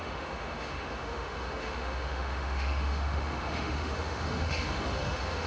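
Bi-level passenger train approaching on the tracks: a low rumble that grows louder through the middle, with a faint ringing repeating about every three-quarters of a second.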